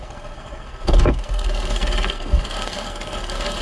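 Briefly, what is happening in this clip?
Mini bike's small engine running steadily under way, with several loud knocks and thumps as the bike jolts over rough ground.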